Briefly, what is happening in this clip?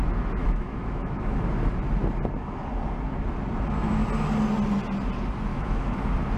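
Steady car road noise heard from inside a moving car: engine and tyres rumbling.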